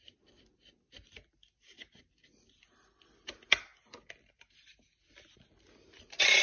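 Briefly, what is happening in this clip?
Handling sounds of a DeWalt cordless jigsaw: scattered clicks, knocks and rubs as its metal base shoe is worked by hand.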